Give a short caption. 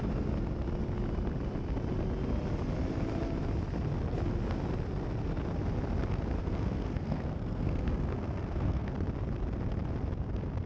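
Race car engine of a Gentry Cobra under hard acceleration, its note climbing again and again as it pulls up through the gears.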